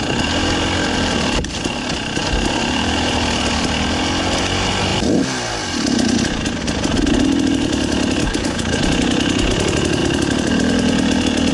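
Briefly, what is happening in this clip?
KTM 300 two-stroke enduro motorcycle engine running under way, its revs rising and falling as the throttle is worked.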